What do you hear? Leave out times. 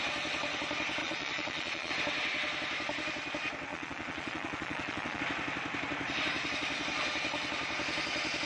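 Engine-driven mobile circular sawmill ripping waru wood boards into roof battens: the engine runs steadily under the noisy hiss of the large blade cutting through the wood.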